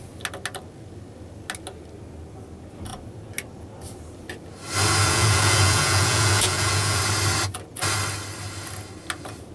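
Sharp plastic clicks of dashboard controls and a socket cover in a truck cab. About five seconds in, a loud whirring rush with a low hum runs for about three seconds, followed by a shorter one.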